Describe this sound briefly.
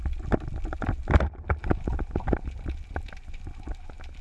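Water rushing and gurgling around an underwater camera housing as a spearfisher swims.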